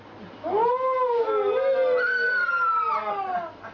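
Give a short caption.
A person howling into a microphone in imitation of an animal.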